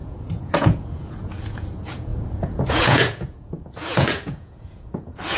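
Cordless 18-gauge brad nailer firing three times, a little over a second apart, driving brads into a wooden jamb extension. A single lighter click comes about half a second in.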